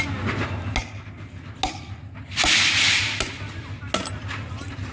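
Butcher's cleaver chopping a goat's head on the ground: seven sharp strikes, less than a second apart.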